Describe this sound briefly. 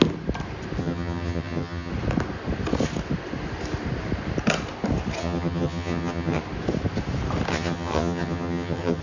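Glass food-storage bowls and their lids being lifted out of a cardboard box and set down, with scattered clinks and taps of glass and lids.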